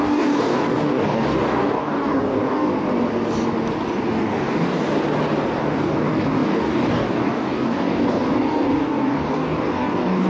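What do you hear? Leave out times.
Kaabo Wolf King GT electric scooter being ridden at speed: a steady rush of wind and road noise, with a hum that rises and falls in pitch a few times, and a few sharp clicks.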